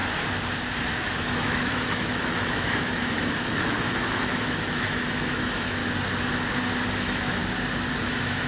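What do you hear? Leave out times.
A boat engine running steadily with a constant low hum, over churning water.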